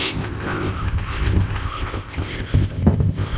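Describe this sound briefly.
Wind buffeting the microphone on a mountain bike riding fast along sandy singletrack, with tyre noise and frequent clicks and knocks from the bike over bumps.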